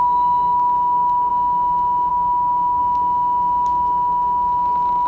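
Broadcast test tone played with colour bars: one steady, unbroken beep at a single pitch, the off-air signal after a broadcast ends. A faint click is heard about a quarter of half a second in.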